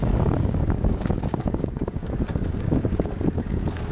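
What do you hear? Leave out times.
Heavy wind noise on the microphone of a moving adventure motorcycle riding a gravel dirt road, with the bike's engine running underneath, steady throughout.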